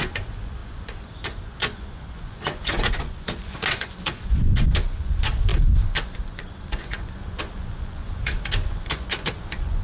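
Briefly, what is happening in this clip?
Sharp, irregular clicks and clatter from a portable butane gas stove being handled while its empty gas canister is swapped.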